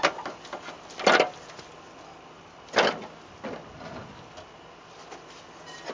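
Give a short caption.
A rusty metal lawn-mower deck being tilted and shifted by hand on the grass: scattered clicks and knocks.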